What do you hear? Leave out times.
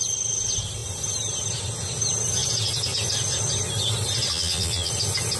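Insects trilling in rapid pulsed bursts, with short chirping bird calls and a low steady rumble underneath.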